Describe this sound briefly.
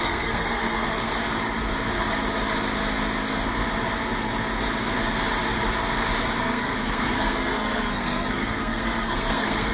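Can-Am Renegade 800 XXC ATV's V-twin engine running under way at a fairly steady speed, its pitch rising and falling slightly with the throttle.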